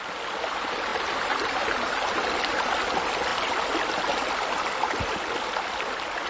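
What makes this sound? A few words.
water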